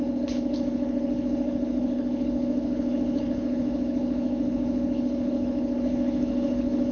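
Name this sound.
drill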